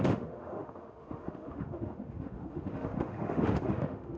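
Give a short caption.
Wind blasting the microphone of a camera carried in the open at road speed: a loud, rumbling roar that swells and drops irregularly, with frequent sharp buffeting pops.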